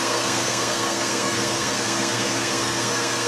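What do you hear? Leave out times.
Steady mechanical whir and hum from the running distilling rig's equipment.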